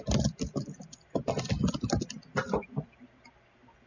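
Typing on a computer keyboard: a quick run of keystrokes that stops about three seconds in.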